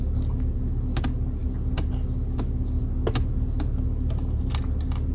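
Scattered light clicks of a Phillips screwdriver turning a screw out of the plastic cup-holder trim, over a steady low hum.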